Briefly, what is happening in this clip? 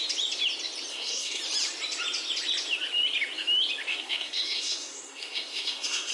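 A dense chorus of small songbirds, many overlapping high chirps and quick rising and falling notes, running on without a break.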